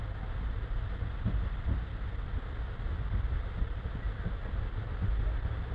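Passenger train running on the rails, heard from a window seat in the coach: a steady low rumble of wheels and running gear with faint, irregular knocks.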